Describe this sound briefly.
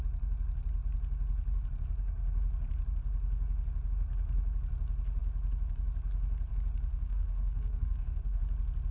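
2011 Suzuki King Quad 750 ATV's single-cylinder engine running loud and steady at speed, heavy with deep low rumble.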